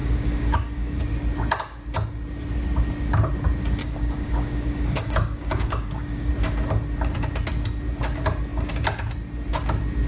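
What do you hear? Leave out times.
Irregular clicking and tapping of hard plastic and metal as a clutch master cylinder and its bleeder-kit hoses are handled and worked on the bench during bench bleeding, over a steady hum.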